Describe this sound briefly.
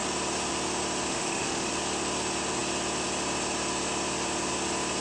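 Steady machine hum.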